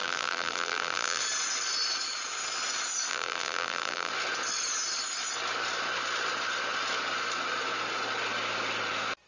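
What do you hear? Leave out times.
Bench grinder running with a steady hum while the edge of a steel lawnmower blade is held against the wheel in several passes, a harsh grinding rasp coming and going, to grind the chips out of the dull edge.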